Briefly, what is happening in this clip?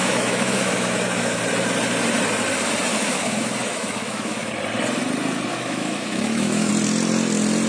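Off-road trial truck's engine running under load while driving through mud.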